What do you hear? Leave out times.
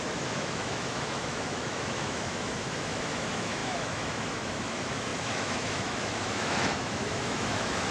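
Ocean surf breaking and washing at a point break, a steady rushing noise of waves.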